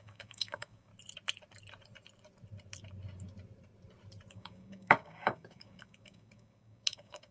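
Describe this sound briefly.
Close-up mouth crunching and chewing a dry, crumbly grey chunk, with many sharp crisp crunches.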